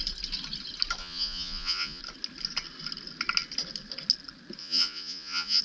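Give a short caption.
Underwater sound picked up by a camera in its housing during a rebreather wreck dive: dense, irregular crackling clicks over a faint steady hum. There are no exhaust bubbles.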